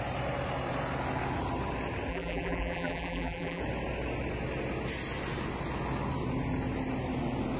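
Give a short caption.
John Deere 8410T track tractor's diesel engine running steadily while stuck in deep mud, with a few brief high hisses over it.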